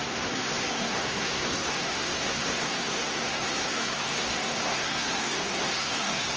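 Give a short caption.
Waterfall pouring onto rocks.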